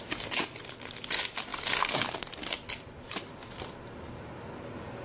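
Foil trading-card pack wrapper crinkling as it is handled and torn open, the crinkling stopping about four seconds in and leaving a faint steady hiss.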